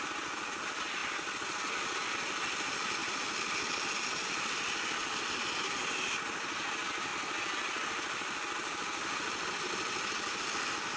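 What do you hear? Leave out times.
Bandsaw running and cutting through thick acacia wood, a steady motor hum with the blade rasping in the timber.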